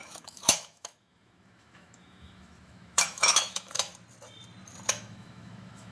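Small white crockery bowls clinking against each other and the large serving bowl they are nested in as a hand lifts and sets them down. One cluster of clinks comes at the start, a second a little after three seconds, and a single clink about five seconds in.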